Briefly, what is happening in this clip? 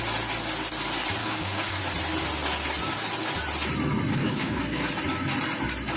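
Steady rushing hiss of heavy rain mixed with karanjis sizzling as they fry in hot oil in a kadhai.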